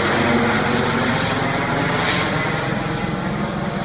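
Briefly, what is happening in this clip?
Helicopter passing overhead and moving away, its rotor and engine noise fading steadily, the higher hiss dying off first.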